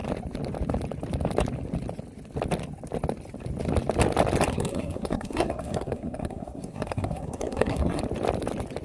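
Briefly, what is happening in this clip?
Wind buffeting the microphone while a bicycle's tyres and frame rattle over a dirt trail.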